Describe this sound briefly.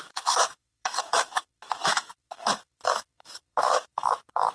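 A thin stick scraped and tapped across the textured materials of a sound collage.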